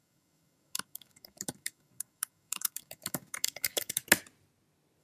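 Typing on a computer keyboard: an irregular run of quick keystrokes lasting about three and a half seconds, ending with one louder key press.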